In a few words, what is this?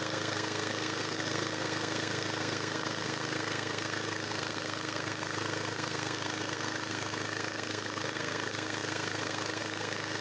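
lawn mower engine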